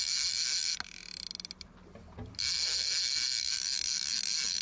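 Heavy trolling reel being cranked fast, its gears making a rattling whir, while reeling in a hooked Chinook salmon. The cranking stops for about a second and a half after the first second, with only faint ticks, then starts again.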